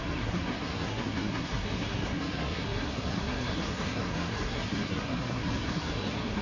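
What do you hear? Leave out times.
Freight train's covered hopper cars rolling past, a steady rumble of steel wheels on the rails.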